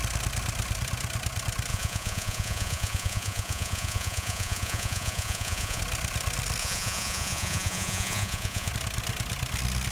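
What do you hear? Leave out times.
Heavy diesel engines, a red International Harvester tractor and a Poclain wheeled excavator, running with a steady, fast, even clatter.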